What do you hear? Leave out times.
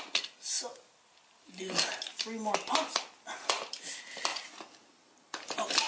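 Irregular metal clinks and knocks as a grease gun and its adapter fitting are handled against a steel front wheel hub bearing unit during greasing.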